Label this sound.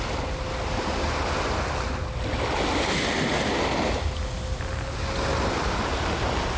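ocean waves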